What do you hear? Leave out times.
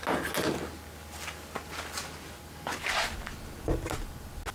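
Handling rustle and a scatter of sharp clicks and knocks.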